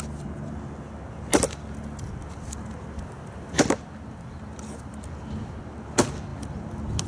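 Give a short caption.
TOPS Bushcrafter Kukuri 7 kukri chopping into a wooden stump.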